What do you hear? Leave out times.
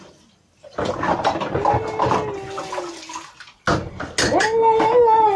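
Dishes being washed by hand in a plastic basin of water: splashing and sloshing in bursts with short pauses, and sharp knocks of plastic cups and utensils.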